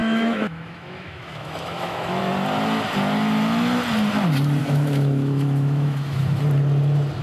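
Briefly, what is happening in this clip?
Rally cars at full throttle on a special stage, in cut-together passes.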